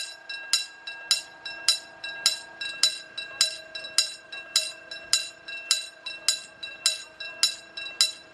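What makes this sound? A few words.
level crossing bell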